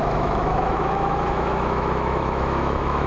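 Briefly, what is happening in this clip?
Go-kart engine running under throttle on the move.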